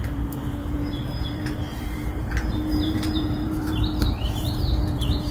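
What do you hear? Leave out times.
Bird singing.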